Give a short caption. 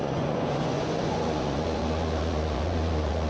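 Train locomotive running close at hand: a loud, steady low hum with a fainter higher tone over a rushing noise, starting suddenly.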